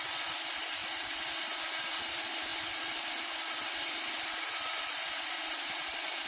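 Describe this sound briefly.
Three-head CNC wood lathe running, its router spindles cutting carved lines and flower patterns into wooden balusters: a steady hiss of cutting wood over the constant hum of the spindle motors.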